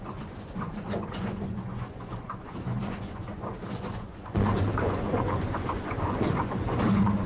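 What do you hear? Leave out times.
Water-powered corn mill's gearing running.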